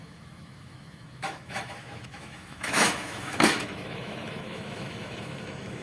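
Metal grill drawer of a Rinnai two-burner gas table stove slid shut: two light clicks, then two loud knocks as it closes, followed by a steady hiss.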